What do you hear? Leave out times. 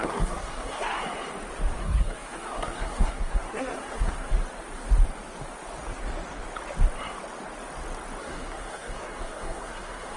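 Shallow mountain stream running over cobbles, with irregular low gusts of wind buffeting the microphone.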